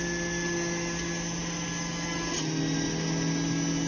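Electric centrifugal juicer motor running steadily with a whine, shredding beetroot. About two and a half seconds in there is a click and the pitch drops a little.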